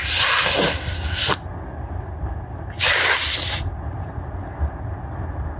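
Close-mic mouth sounds of licking at a wound, coming as three breathy, hissing bursts with a steady low rumble beneath.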